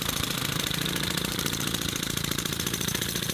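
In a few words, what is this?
jackhammer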